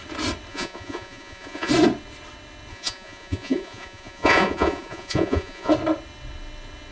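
A cardboard box and a carded action figure in a plastic blister pack being handled and pulled out: a string of short rustles, scrapes and knocks, the loudest about four seconds in.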